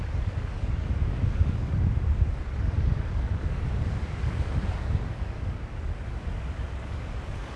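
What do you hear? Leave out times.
Rough surf breaking on the shore.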